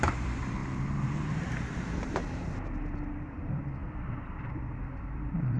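Steady low vehicle rumble with two light clicks, one just after the start and one about two seconds in.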